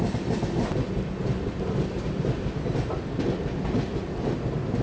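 Steady low rumble of the Anand Vihar–Lucknow Double Decker Express running on the rails at about 40–50 km/h, heard from on board.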